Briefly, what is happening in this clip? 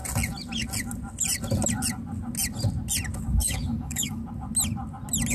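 Common myna nestlings begging with rapid, thin, high-pitched cheeps while an adult myna feeds them at the nest.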